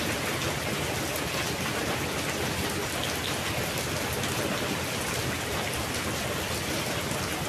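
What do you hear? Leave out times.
Steady rain falling: an even hiss with a few single drops ticking out here and there.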